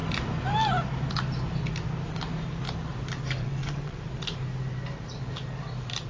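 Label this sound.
macaque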